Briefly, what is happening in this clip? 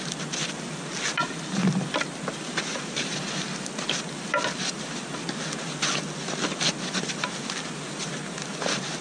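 Hands in gloves working a binding around two crossed wooden poles: faint rustling and small clicks.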